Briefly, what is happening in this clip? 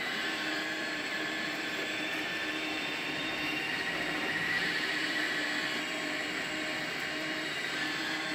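iRobot Roomba 675 robot vacuum running on carpet: a steady whir of the vacuum motor and brushes with a few held whining tones.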